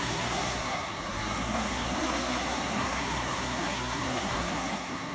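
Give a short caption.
JCB backhoe loader's diesel engine running steadily under working load, its pitch rising and falling as the throttle changes.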